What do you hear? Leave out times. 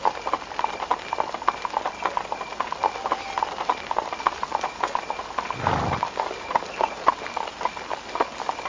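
Horse hooves clip-clopping steadily on cobblestones, a dense run of quick clicks, with two low thuds.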